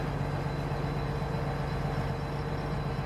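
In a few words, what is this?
boat engine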